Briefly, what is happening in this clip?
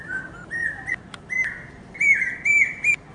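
Common hawk-cuckoo calling.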